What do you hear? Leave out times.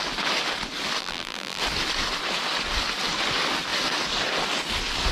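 Footsteps crunching and rustling through dry fallen leaves as people walk downhill, irregular crackles over a steady high hiss.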